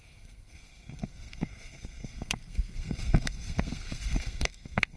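Mountain bike descending a rough dirt trail: a low rumble of tyres and suspension over the ground, with many sharp rattles and knocks from the bike that come thicker in the second half, and wind on the microphone.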